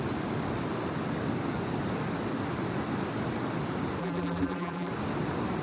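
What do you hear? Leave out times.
Creek water rushing over rocks: a steady, even rush.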